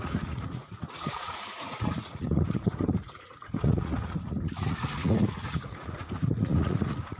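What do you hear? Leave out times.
Pond water sloshing and splashing over the rim of a plastic bag of whiteleg shrimp fry held in the pond as it is acclimatized, coming in irregular surges.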